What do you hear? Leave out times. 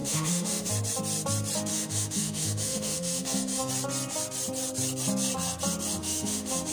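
Hand sanding bare particle board with abrasive paper on a sanding block: quick back-and-forth rasping strokes.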